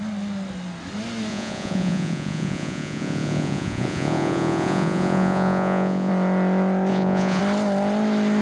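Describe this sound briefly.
Small rally hatchback engines, among them a Peugeot 106, driven hard on a gravel stage. The engine note climbs and drops sharply again and again as the driver works through the gears and lifts for corners, with bursts of tyre and gravel noise.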